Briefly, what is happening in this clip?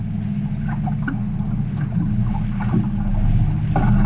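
Wind rumbling on the microphone and lake chop against an aluminum fishing boat, with a few sharp knocks and clicks.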